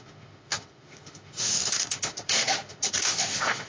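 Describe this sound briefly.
Scissors cutting through a sheet of coloured paper: a string of crisp snips with paper rustling.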